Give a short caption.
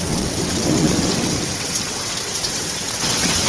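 A heavy hailstorm with rain: a dense, steady hiss and patter of hailstones pelting the pavement and parked cars.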